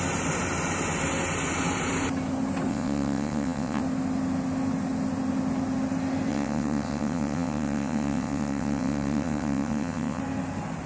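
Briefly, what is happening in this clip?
Hyundai 220L crawler excavator's diesel engine running steadily under load as the machine digs and swings.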